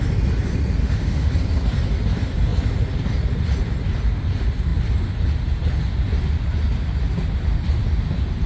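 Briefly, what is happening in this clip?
CN freight train rolling past at track speed: a steady loud rumble of wheels on rail, with a regular clickety-clack of wheels over rail joints.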